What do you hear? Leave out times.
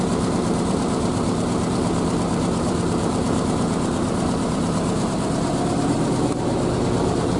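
Triumph Spitfire's four-cylinder engine running steadily, still misfiring on cylinder 2 even with a new Lucas distributor, points and condenser fitted.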